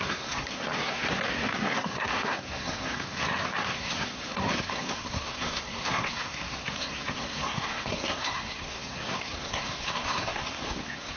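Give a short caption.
Horse-drawn riding plow cutting through grass sod: a steady crackling rush of soil turning over the moldboard, with frequent clicks and rattles from the plow's metal frame and wheels.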